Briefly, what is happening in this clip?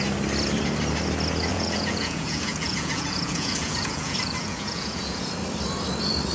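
Outdoor ambience.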